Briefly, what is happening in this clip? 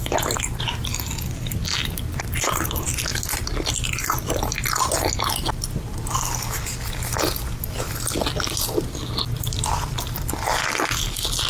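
Close-miked eating sounds of a person biting and chewing soft mochi: strawberry daifuku, pink mochi and a matcha crepe roll.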